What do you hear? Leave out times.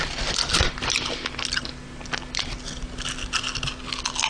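Close-miked crunching and chewing of Honey Butter Chip potato chips, many short crisp crunches, with the foil-lined chip bag crinkling as a hand reaches in.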